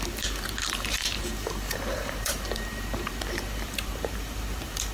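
A small plastic sauce sachet being bitten and torn open: a few faint crackles and clicks, the sharpest about two and a half seconds in.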